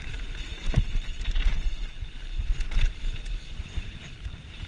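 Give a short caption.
A Specialized Stumpjumper FSR Camber full-suspension mountain bike ridden fast on a dirt trail, heard through a handlebar-mounted camera. Wind buffets the microphone, the tyres rush over the dirt, and the bike rattles and knocks over bumps.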